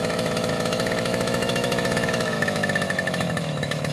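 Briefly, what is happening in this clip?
Backpack brush cutter with a nylon string head running at high speed and cutting grass.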